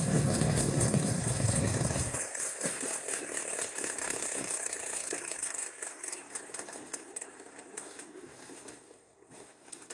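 Backpack brush cutter engine winding down after being shut off, its pitch falling for about two and a half seconds until it stops. Then dry grass and brush crackle and rustle underfoot, fading near the end.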